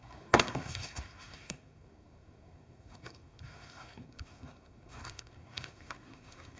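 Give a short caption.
Blu-ray box-set season case being handled, giving a series of sharp clicks, taps and knocks.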